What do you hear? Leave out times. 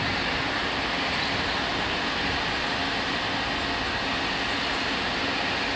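Steady, even hum and rush of ÖBB Taurus electric locomotives heading Railjet trains, idling with their equipment running.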